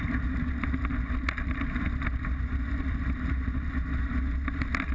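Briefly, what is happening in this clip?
Mountain bike riding down a dirt singletrail: a steady rumble of wind buffeting the microphone over the crunch of tyres on loose dirt and gravel, with a few sharp knocks from the bike over bumps.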